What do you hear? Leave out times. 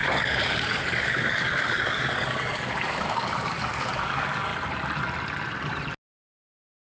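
Water running from a hose pipe into the flooded soil basin around a tree, over a steady motor hum. The sound cuts out abruptly several times where short clips are joined.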